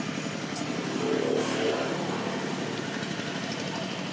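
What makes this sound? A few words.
engine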